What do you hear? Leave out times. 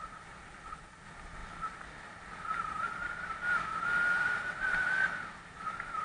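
Mountain bike rolling fast down a gravel track: a low rumble and scattered knocks from the tyres and frame over stones, with a thin, high whining tone that wavers in pitch and cuts in and out.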